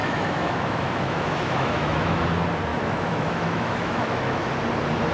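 Steady engine hum and road noise of a coach, heard from inside the cabin while it drives.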